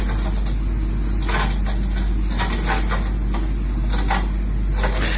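Steady low hum from the running heating equipment in the plant cupboard, with a few faint ticks and rubs scattered through it.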